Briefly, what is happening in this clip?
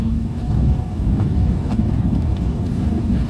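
Car engine and road noise heard from inside the cabin while driving slowly on a rough village lane, with a whine that rises and falls with speed.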